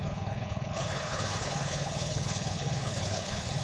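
Off-road 4x4's engine running steadily under load as the vehicle works in deep mud.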